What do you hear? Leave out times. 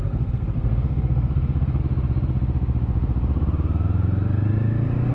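2019 Honda CBR250RR (MC51) parallel-twin engine with an Akrapovic carbon slip-on exhaust, idling steadily in stopped traffic.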